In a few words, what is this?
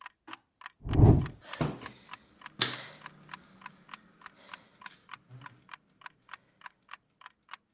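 clock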